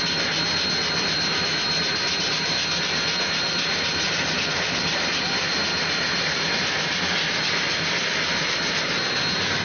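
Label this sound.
steam locomotive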